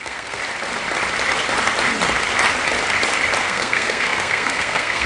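Theatre audience applauding, a dense steady clapping that swells up over the first second.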